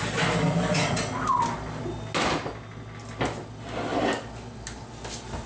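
Metal clanks and scrapes as an oven rack is pulled out and a cast-iron skillet is lifted from it and set on the stovetop, with a sharp knock about two seconds in and another a second later.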